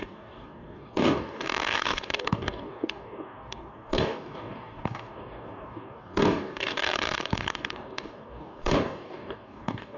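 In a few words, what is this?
firework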